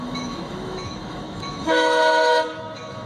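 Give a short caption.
Diesel locomotive horn sounding four chord-like blasts for a grade crossing.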